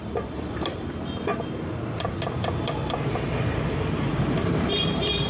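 Knife chopping an onion on a wooden board: irregular sharp taps, sometimes in quick clusters, over a steady low rumble of street traffic.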